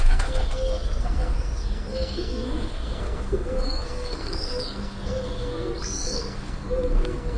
Via O. Caosi, Serra De Conti AN, Italia - the pigeon place
8 of 10 tolling of the bells from the town hall tower (XIX century), murmuring pigeons, flaying pigeons, traffic from distance.
(Binaural: Dpa4060 into Shure FP24 into Sony PCM-D100)